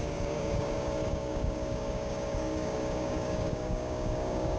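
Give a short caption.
Small vintage two-stroke moped engine running under way at a steady speed.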